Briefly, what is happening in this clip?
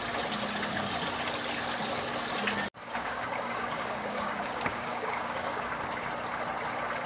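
Water running and splashing steadily into a tub holding juvenile crayfish.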